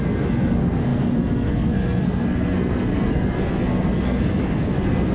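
Suzuki 250 sport bike engine running steadily at cruising speed on the highway, mixed with heavy wind rush on the rider-mounted microphone.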